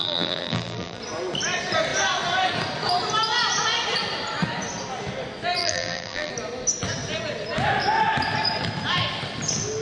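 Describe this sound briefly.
A youth girls' basketball game in a large, echoing gym: a ball bouncing on the court amid unintelligible calling and shouting from players and spectators.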